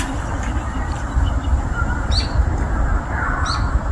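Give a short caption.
Small birds chirping.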